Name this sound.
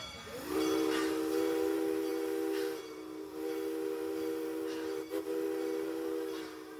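steam whistle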